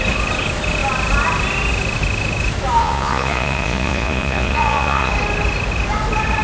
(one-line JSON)
{"title": "Nangang Park, Taipei - Nangang Park", "date": "2012-03-06 14:20:00", "description": "The park's natural sound, Distant sound truck broadcasting, Aircraft flying through, Rode NT4+Zoom H4n", "latitude": "25.04", "longitude": "121.59", "altitude": "19", "timezone": "Asia/Taipei"}